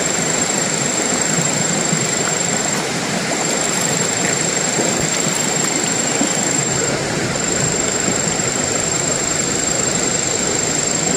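Steady outdoor ambience: an even hiss with a thin, continuous high-pitched insect drone that drops out briefly twice.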